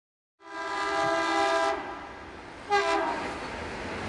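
Train horn sounding several tones at once: a blast of about a second, a short second blast about two seconds later, and another long blast starting right at the end, with a rushing noise between the blasts.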